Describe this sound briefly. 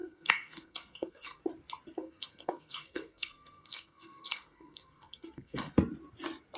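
Close-miked chewing and wet mouth sounds of a man eating boiled egg and rice.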